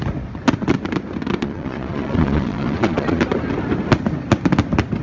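Aerial fireworks shells bursting: a dozen or so sharp bangs and crackles at irregular intervals over a continuous low rumble, with the loudest bangs right at the start and about three and a half seconds in.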